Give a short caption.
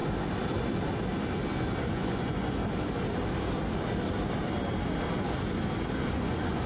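Steady noise of a jetliner's engines and rushing air heard inside the cabin during the descent to land, with a faint steady high whine over it.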